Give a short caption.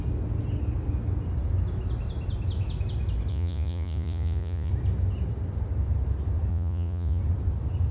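Outdoor nature ambience: an insect chirping in a steady, rapid, high-pitched pulse, with a few short high sweeping calls now and then. A constant low rumble runs underneath.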